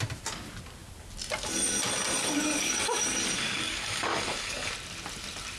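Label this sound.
frying bacon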